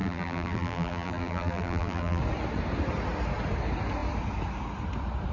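Steady wash of road traffic from passing cars, with wind rumbling on the microphone.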